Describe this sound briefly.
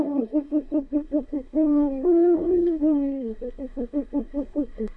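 Eurasian eagle-owl calling: hoots that fall in pitch.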